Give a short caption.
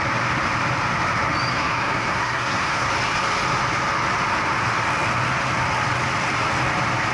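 Steady riding noise of a vehicle moving through traffic.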